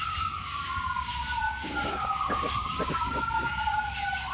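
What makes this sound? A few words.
siren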